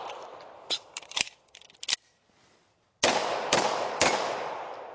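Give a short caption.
Beretta M9A4 9mm pistol firing fast strings.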